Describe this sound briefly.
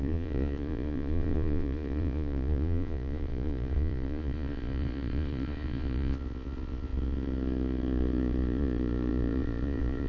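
A motor vehicle's engine running steadily with a low driving rumble. The sound shifts abruptly in level and tone a few times.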